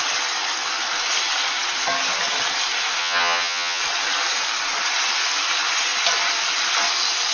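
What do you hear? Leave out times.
Chicken, sliced onion and holy basil sizzling in a hot cast-iron skillet as they are stirred: a steady frying hiss with a few light clicks of the utensil against the pan.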